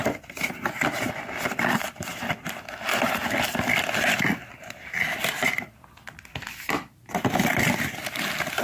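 A thin plastic accessory bag crinkling and rustling in irregular bursts, with a few sharp clicks, as a dash cam mount and cable are pulled out of it and out of a cardboard box. The handling noise stops shortly before the end.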